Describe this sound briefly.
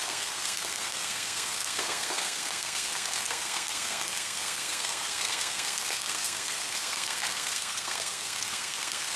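Steady heavy rain on a tin roof.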